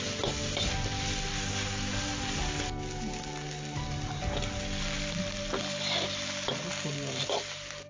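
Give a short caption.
Curry paste, chilies and herbs sizzling in a hot metal wok while a slotted metal spatula stirs and scrapes, with frequent sharp clinks of the spatula against the pan.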